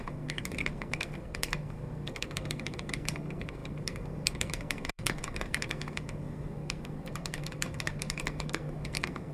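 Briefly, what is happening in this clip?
Fast, continuous typing on an Exclusive E8.5 tenkeyless mechanical keyboard with Holy Panda tactile switches: a dense stream of key clacks.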